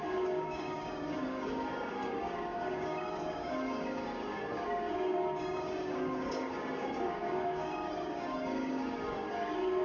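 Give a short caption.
The eight heaviest bells of a ring cast in 2017, tenor 21 cwt in E-flat, rung full-circle in call changes: each bell strikes in turn, so the tones step down in pitch row after row in a steady, repeating rhythm. Heard from the ringing chamber below the bells.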